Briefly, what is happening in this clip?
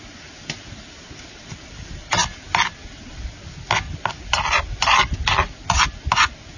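A spoon stirring food in a dish.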